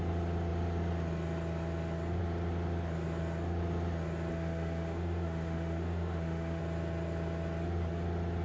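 John Deere sub-compact tractor's three-cylinder diesel running steadily under load, with the loader hydraulics held against the relief valve so the pump works at full pressure.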